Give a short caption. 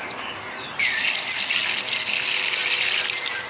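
Garden birds chirping and calling on and off throughout.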